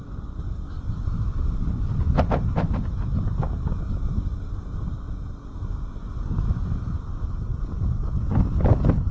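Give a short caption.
Wind rushing over the camera microphone while riding a 2019 Yamaha Xmax 300 maxi scooter, with the scooter's single-cylinder engine and tyre noise underneath.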